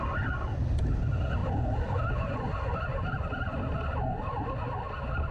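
Wind rumbling steadily on an action-camera microphone, with wavering higher sounds over it and a single click about a second in.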